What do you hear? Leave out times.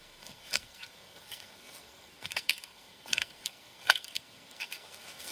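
Shovel digging into rooty, stony forest soil: irregular sharp chops and scrapes as the blade is driven into the ground and through roots.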